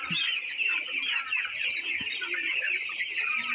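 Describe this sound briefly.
A large flock of young broiler chickens peeping and chirping all at once in a dense, continuous chorus.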